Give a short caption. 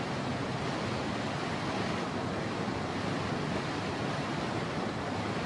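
Steady rush of white water pouring over rocks in a stream's rapids, with two brief dips in level.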